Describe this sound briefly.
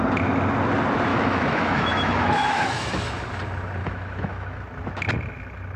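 A car drives up and brakes hard, its tyres skidding.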